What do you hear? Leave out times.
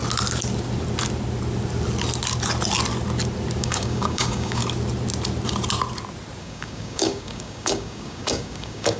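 Peachybbies Salted Caramel Cookie Crunch foam slime, thick with small foam beads, being poked, pulled and squeezed by hand: irregular crisp pops and crackles.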